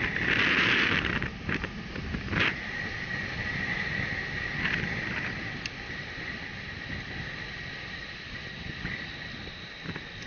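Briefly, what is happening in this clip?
Bicycle rolling along a paved path at about 22 km/h, heard from a camera on the bike.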